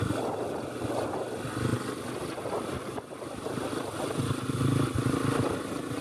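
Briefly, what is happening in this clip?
A small dirt bike's engine running under way.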